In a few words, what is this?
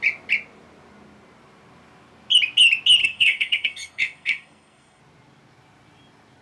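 thrush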